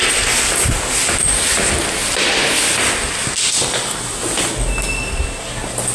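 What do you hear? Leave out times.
Footsteps on stairwell stairs and landings: an irregular run of steps and light knocks.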